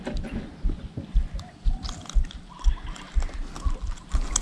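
Handling noises while a small snakehead is unhooked from a soft lure: scattered irregular clicks and rustles, with low bumps in between.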